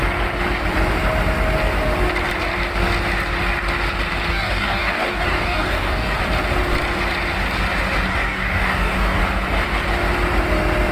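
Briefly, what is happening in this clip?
Diesel engines of a crawler excavator and concrete mixer trucks running steadily, with a fast low engine pulse under a loud mechanical din.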